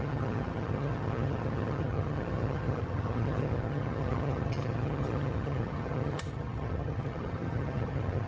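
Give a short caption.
Meitetsu 9500 series electric commuter train pulling away from a station and running, heard from inside the driver's cab.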